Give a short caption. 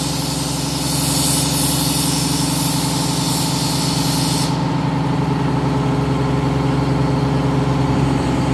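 Diesel engine of a truck-mounted mobile crane running steadily as the crane hoists a load.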